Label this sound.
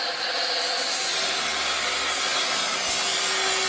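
angle grinder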